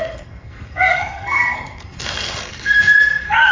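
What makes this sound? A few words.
monkey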